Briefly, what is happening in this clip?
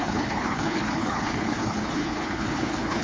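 Tractor engine running steadily, heard faintly.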